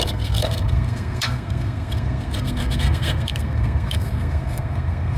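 Leatherman gasket scraper scratching old gasket material off the idle air control valve's metal mounting face on the throttle body, in short rasping strokes with a few sharp clicks, over a steady low rumble.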